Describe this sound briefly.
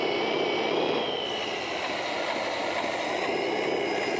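Electric 5840-555 gear motors of a 3D-printed 1:14 scale RC bulldozer whining as they drive its tracks through loose soil, the pitch rising and falling with the throttle, with a few brief lulls.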